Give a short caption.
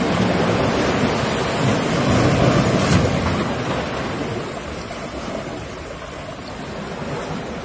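Ocean waves crashing: a continuous rush of surf that swells as each wave breaks.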